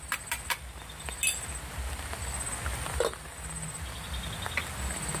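Dishes and utensils clinking during a meal. A quick run of four light clinks comes about a quarter second apart, then another about one and a half seconds in and a louder knock about three seconds in.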